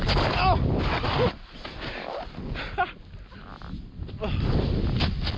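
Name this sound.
wind and snowboard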